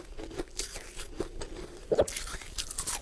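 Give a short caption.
Close-miked biting and chewing of crunchy balls of frozen food: a dense run of crisp crunches and crackles, heavier in a few spells where fresh bites are taken.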